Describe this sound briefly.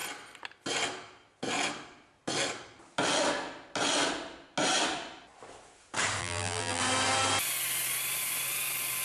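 Abrasive worked over a wooden ash cleaver handle: about eight hand rasping or sanding strokes.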